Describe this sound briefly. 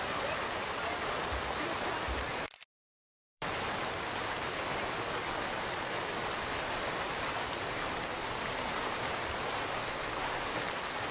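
Fountain water jets, spouting from dog sculptures, splashing into the basin: a steady, full rush of water.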